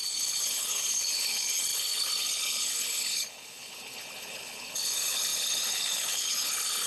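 Belt grinder rough-grinding the bevels of a 1075 steel cleaver blade against its abrasive belt, a loud steady grinding hiss. About three seconds in, the blade comes off the belt for a second and a half, leaving only the running belt, then grinding resumes.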